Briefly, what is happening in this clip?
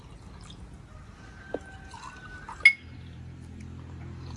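Coconut water poured from a plastic jug into a drinking glass.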